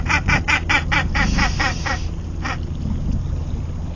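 A northern gannet, hooked on a trolling lure, calling: a rapid run of about ten calls over two seconds, then one more.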